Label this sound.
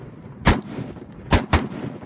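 rifle gunshot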